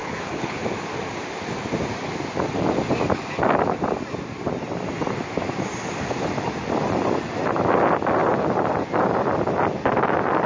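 Ocean surf breaking and washing up the beach, with wind buffeting the microphone. The noise grows louder about three and a half seconds in and again about seven and a half seconds in.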